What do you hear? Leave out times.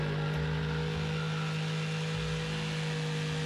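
Toro electric jigsaw cutting a slot through a cabin panel, its motor running at a steady pitch.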